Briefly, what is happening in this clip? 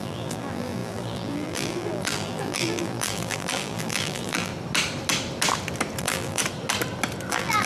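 A Dark Timber Bushcrafter knife scraping bark and knots off a freshly cut maple stick, with irregular rasping strokes along the wood.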